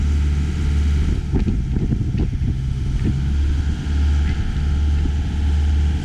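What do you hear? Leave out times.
Motorboat engine running at speed under a haze of wind and water noise.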